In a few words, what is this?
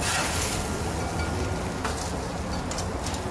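grill tongs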